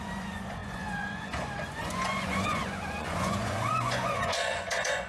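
A lifted Geo Tracker's engine running as the 4x4 drives over rough dirt and grass, with a wavering high tone over the engine hum. A run of sharp knocks and rattles comes near the end.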